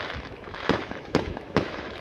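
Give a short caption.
Aerial firework shells bursting in a rapid, irregular series of loud bangs, with crackling from the bursting stars in between.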